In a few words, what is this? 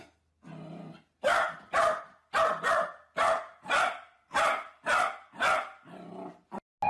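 toilet, dog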